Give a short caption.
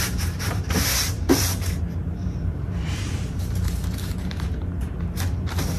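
Hands rubbing and smoothing a sheet of rice paper down onto glue-coated window glass: a run of short, irregular brushing and rustling strokes over a steady low hum.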